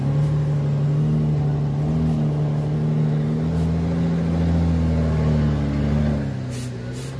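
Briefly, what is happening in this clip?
Truck's diesel engine heard from inside the cab while driving slowly, its note rising and falling a little with the throttle.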